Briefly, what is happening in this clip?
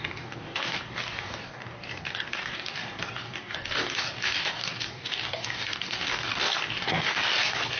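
Parchment paper crinkling and rustling on and off as it is handled, with a few light knocks.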